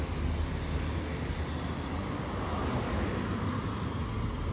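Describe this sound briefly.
Steady road and traffic noise heard from a moving vehicle, with other vehicles rushing past.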